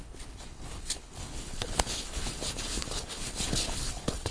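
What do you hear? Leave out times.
A cork being worked up out of a wine bottle's glass neck with a corkscrew: a run of short, irregular creaks and clicks over hand-handling noise.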